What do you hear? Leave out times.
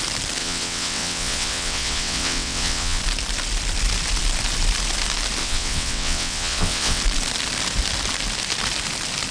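Steady high hiss of snow falling, with faint fine ticking throughout.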